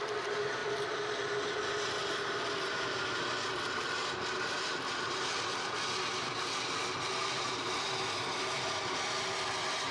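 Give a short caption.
Narrow-gauge steam locomotive approaching with its train, its wheels giving a steady squeal on the rails over the noise of the running train, with scattered light clicks.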